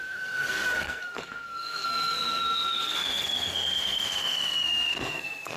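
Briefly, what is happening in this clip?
Castillo fireworks tower burning.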